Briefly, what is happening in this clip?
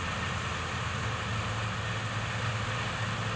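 Claas Lexion combine harvesters cutting wheat: a steady, loud diesel engine note under the even rush of the threshing and cleaning machinery, unchanging throughout.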